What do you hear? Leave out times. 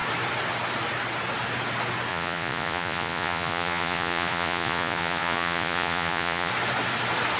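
Heavy rain falling steadily, an even, unbroken hiss with no let-up.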